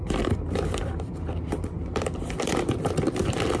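Crinkly packaging being handled and rustled, with irregular crackles that come thick and fast, loudest a little past halfway.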